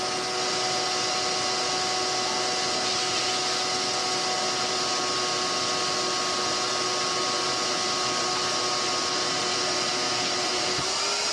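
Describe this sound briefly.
Wet/dry shop vacuum running steadily with a whining motor as it sucks dirt and foamy coil cleaner off an air handler's evaporator coil.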